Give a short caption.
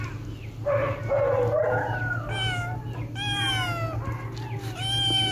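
Kitten meowing over and over.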